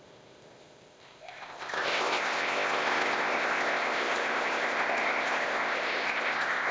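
Audience applauding, breaking out about one and a half seconds in and holding steady and loud.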